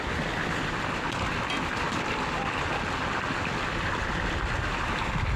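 Steady rushing noise like running water, with a single sharp click about a second in and low rumbles near the end.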